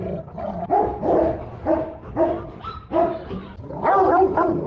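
Rottweiler barking repeatedly, about two barks a second, the loudest about four seconds in.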